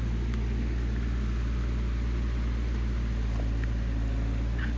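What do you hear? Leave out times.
New Holland mini excavator running steadily under load, a deep engine hum with a higher hydraulic whine that shifts in pitch a few times as the arm and bucket work.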